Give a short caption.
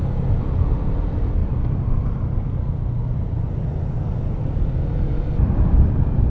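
Motorcycle engine running as the bike rides along, with wind rushing over the rider's microphone.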